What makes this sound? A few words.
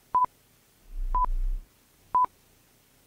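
timer beep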